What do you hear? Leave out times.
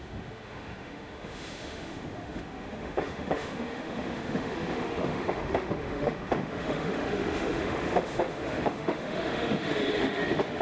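Pullman Standard R46 subway train running past.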